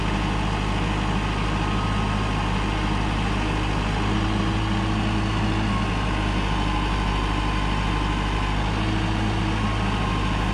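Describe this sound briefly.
Kubota compact tractor's diesel engine running steadily under load while its front loader lifts a log. The engine note shifts slightly in pitch a few times.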